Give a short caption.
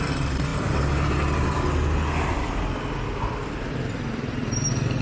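Street traffic ambience: motor vehicles running and passing.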